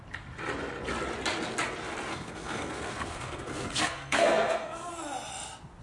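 Skateboard wheels rolling over rough asphalt, with a few clacks and scuffs from the board and shoes. The loudest clack comes about four seconds in. The rolling dies down near the end.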